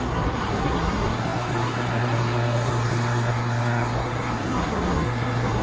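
New York City subway train standing at the platform with its doors open, giving a steady low hum over a constant wash of noise, with a faint short hiss about halfway through.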